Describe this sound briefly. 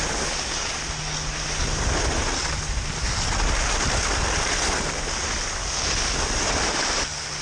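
Wind buffeting a helmet-mounted action camera's microphone, with the rushing hiss of skis sliding over packed snow as the wearer skis downhill.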